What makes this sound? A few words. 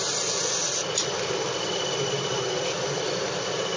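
medical laser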